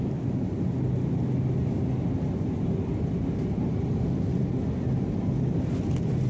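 Steady low hum and rumble of a supermarket's refrigerated meat display case, with a held low tone from its fans and compressor. A few faint clicks near the end.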